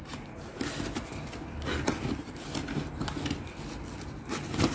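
Cardboard box being handled and unpacked: flaps and inner card sliding and scraping against each other, with a few short sharp crinkles or taps.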